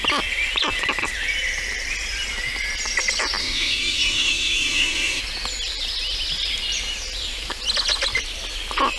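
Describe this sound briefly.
Dawn-chorus-like singing of forest songbirds, a continuous high-pitched chorus with rapid trills. It is broken by a few scattered short clicks or snaps.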